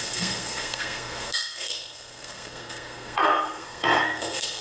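Crumbled biscuit pieces crunching and rustling as hands scoop them out of a glass bowl into a plastic bowl. There is a sharp knock about one and a half seconds in, and two louder rushes of crumbs near the end.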